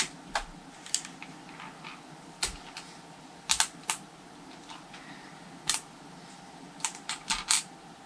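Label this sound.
Lego bricks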